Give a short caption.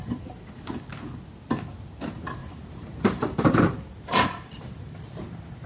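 Hollow clay bricks clacking and knocking against each other as they are unloaded by hand and stacked, in irregular sharp knocks with several louder ones scattered through.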